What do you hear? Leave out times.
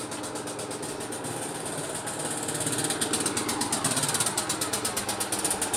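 Diesel truck engine idling close by.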